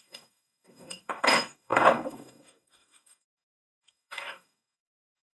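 Steel hardware, a wrench and washers, clattering on a wooden workbench: a few light clicks, then two loud metallic clatters close together with a short ring, and a shorter clatter a couple of seconds later.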